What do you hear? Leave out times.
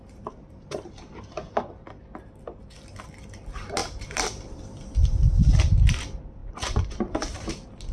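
Scissors slitting the tape and cutting through a cardboard box.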